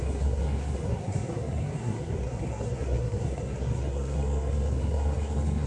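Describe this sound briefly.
Steady low rumble of a car's running engine, heard from inside the cabin.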